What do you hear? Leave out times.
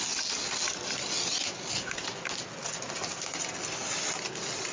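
Blue painter's tape being pulled off the roll and pressed along a window frame: an irregular run of small crackles and clicks over a steady hiss.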